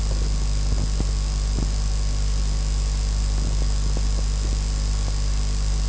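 Steady low electrical hum with a thin hiss and faint scattered crackles: mains hum and noise in the recording over a blank stretch with no programme sound.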